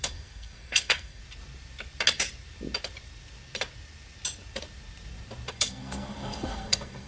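Light, irregular metal clicks and taps as a long steel rod is worked along a Yamaha Xeon scooter's transmission case, about one to three a second.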